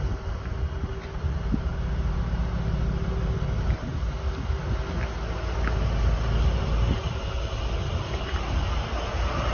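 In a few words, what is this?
truck engine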